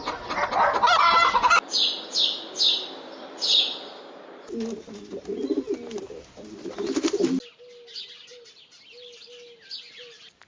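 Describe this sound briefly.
A run of bird calls.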